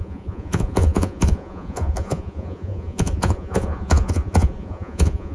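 Typing on a computer keyboard: irregular keystrokes that come in short quick runs separated by brief pauses.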